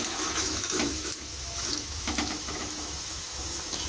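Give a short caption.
Papad sizzling in hot oil in a steel karahi, with a wire mesh skimmer clinking and scraping against the pan as batches are scooped out and tipped onto a plate. A steady low hum runs underneath.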